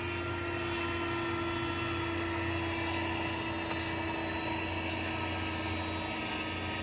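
xPower VC7 2-in-1 mini cordless vacuum cleaner running steadily, a hiss of air with a steady motor whine, its suction not very strong.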